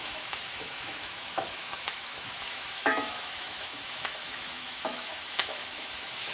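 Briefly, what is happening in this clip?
Diced apples and onions sizzling in bacon fat in a stainless steel skillet while a wooden spatula stirs them, knocking against the pan at irregular moments about a dozen times, a few knocks making the pan ring briefly.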